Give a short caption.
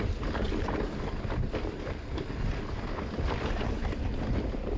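Electric mountain bike riding down a rocky dirt singletrack, heard from a body-mounted camera: wind rumbling on the microphone, tyres on dirt and stones, and the bike knocking and rattling over the bumps.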